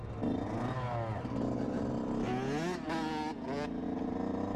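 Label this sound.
dirt bike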